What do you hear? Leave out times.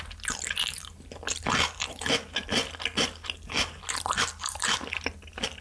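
Close-miked eating sounds: soft, wet chewing of raw tuna sashimi.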